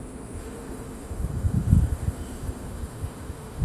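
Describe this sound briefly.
Steady, high, finely pulsing insect trilling from the field.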